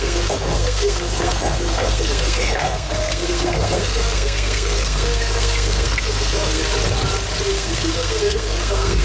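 Flour-coated chicken pieces frying in hot oil in a stainless steel pan, a steady sizzle, while a wooden utensil stirs and turns them.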